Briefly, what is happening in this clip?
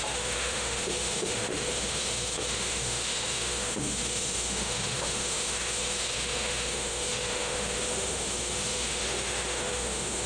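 Scattered metal knocks and clanks as a front strut assembly (coil spring on shock absorber with a new top mount and bearing) is fitted up into the wheel well, over a steady hiss.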